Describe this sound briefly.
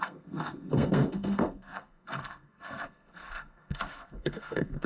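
Parts of a car suspension strut assembly being handled on a workbench: irregular knocks, clinks and scrapes of metal on metal and wood.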